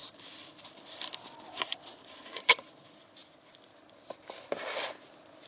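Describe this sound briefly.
Close, sharp clicks and crackles of a plastic motor-oil bottle cap being twisted off and its seal liner peeled and torn away, with gloved fingers rubbing on the plastic. A faint steady hum runs underneath.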